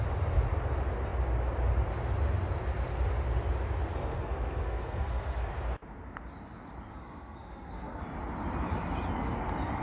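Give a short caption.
Small birds singing and chirping all around, many short high calls.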